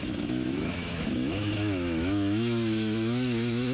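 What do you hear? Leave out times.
KTM 250 SX two-stroke motocross engine being ridden hard, recorded on board.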